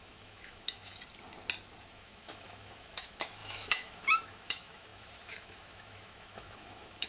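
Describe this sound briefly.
Thick masala gravy sizzling steadily in a kadai while paneer cubes are added, with scattered sharp clinks and knocks of spatula and plate against the pan and a couple of brief squeaks.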